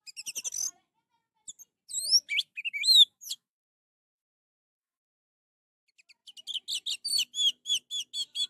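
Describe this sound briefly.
Orange-headed thrush singing in four separate bursts of high, varied whistled phrases and glides, with silence between them.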